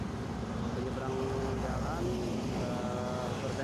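Several bystanders' voices talking over the steady rumble of passing road traffic.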